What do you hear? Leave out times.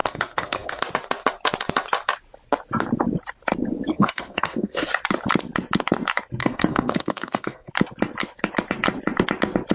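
Kinetic sand being pressed and crumbled by a wooden block, giving a rapid close-up crackling and crunching with a few short pauses.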